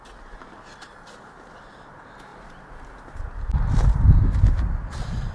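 Footsteps on packed snow, with faint scattered crunches. About three seconds in, a loud, uneven low rumble on the microphone, like wind buffeting, rises and becomes the loudest sound.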